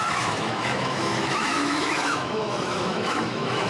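Electric drive motors of small combat robots whining, the pitch rising and falling as they drive about, over a steady background noise.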